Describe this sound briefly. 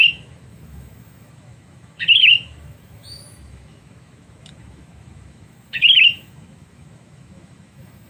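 Sooty-headed bulbul calling.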